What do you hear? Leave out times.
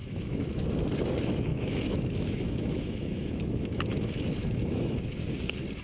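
Chumba VF2 mountain bike descending a dirt trail at speed: tyres rumbling over the ground and wind buffeting the microphone, with a few sharp clacks from the bike over bumps.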